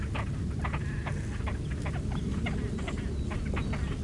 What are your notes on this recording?
Au bord du lac d'Annecy, les grèbes dans la roselière des Avollions, bruits de bateaux.